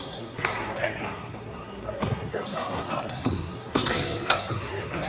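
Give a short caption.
Basketball dribbling on a hardwood gym floor, with the voices and shouts of players and spectators echoing in the gym. There are brief high sneaker squeaks a few times.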